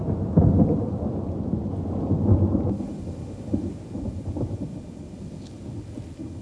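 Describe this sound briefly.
A thunderstorm: a continuous roll of thunder, with the rushing noise of wind and rain.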